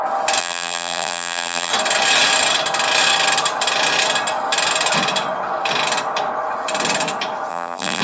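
Freight car hand brake being wound on: the brake wheel's ratchet and pawl click in a long, dense run, with a few short breaks in the second half, setting the brake.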